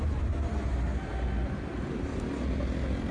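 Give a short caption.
Road traffic at a busy city intersection: cars and vans passing with a steady low rumble, with people's voices in the background.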